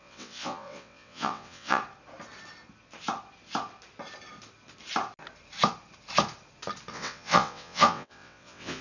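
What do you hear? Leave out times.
Cleaver chopping peeled onions on a wooden chopping board.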